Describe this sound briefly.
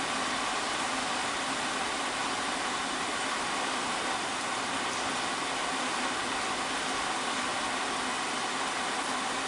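Heavy monsoon rain falling in a steady, unbroken hiss, with no thunder.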